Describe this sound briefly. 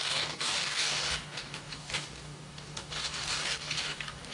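Wrapping paper and tissue paper crinkling and tearing as a present is unwrapped, in a string of bursts.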